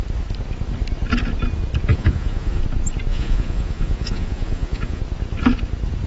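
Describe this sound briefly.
A few sharp clicks and ticks from a female northern cardinal at a seed feeder, scattered over a faint low steady rumble.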